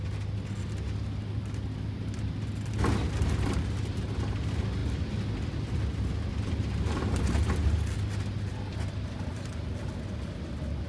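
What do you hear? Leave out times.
Freshly rebuilt Detroit Diesel 8V92TA turbocharged two-stroke V8 running steadily under load as the bus drives, heard from inside the cab with road noise. A few sharp knocks break through.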